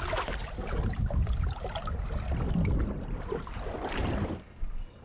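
Water splashing and sloshing as a hooked blue shark thrashes at the surface alongside the boat, with wind rumbling on the microphone. The splashing dies down about four seconds in.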